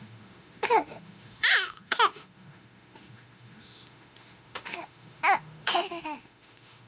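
Baby babbling and cooing in short, high-pitched squeals, a few in quick succession, then another cluster a few seconds later.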